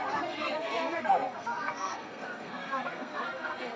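Many voices talking at once: crowd chatter in a large hall, with no single voice clear.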